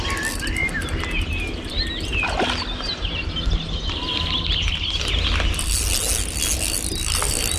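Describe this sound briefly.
Small songbirds chirping and twittering in short quick calls throughout, over a steady low rumble.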